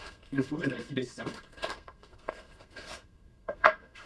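Cardboard and plastic wrapping rustling as flat-pack wooden table parts are unpacked and handled, ending in a sharp knock.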